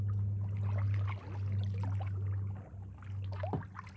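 Kayak paddles dipping into the water, with small splashes and drips running off the blades, over a steady low hum.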